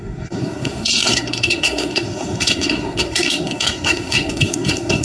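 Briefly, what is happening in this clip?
Steel bolts and nuts clinking against a steel tractor rim as the wheel is put back together by hand: scattered separate clinks.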